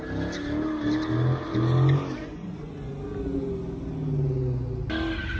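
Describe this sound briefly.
Dodge SRT and Scat Pack V8 engines revving up and down in repeated swells as the cars spin donuts, with the tyres squealing against the pavement.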